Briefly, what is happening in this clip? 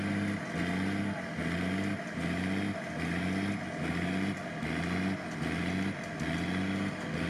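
The engine of a Mercedes-Benz Unimog stuck in deep mud, working hard under load while it is winched out.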